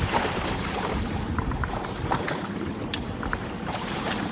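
Wind on the microphone and choppy sea water splashing and lapping against the hull of a small open boat, with scattered short slaps.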